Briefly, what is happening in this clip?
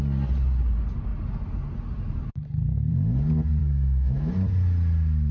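Seat Ibiza 1.0 TSI three-cylinder turbo engine through a straight-piped catback exhaust with no resonator or silencers.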